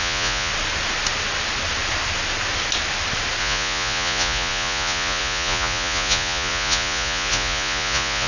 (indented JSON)
{
  "title": "Berlin Bürknerstr., backyard window - rain in backyard",
  "date": "2019-08-18 18:18:00",
  "description": "rain drops on leaves and trash bins. a memory soon? The dense vegetation in this yard will dissapear soon, replaced by terrakotta tiles. Trash cans will remain.\n(Sony PCM D50, Primo EM172)",
  "latitude": "52.49",
  "longitude": "13.42",
  "altitude": "45",
  "timezone": "Europe/Berlin"
}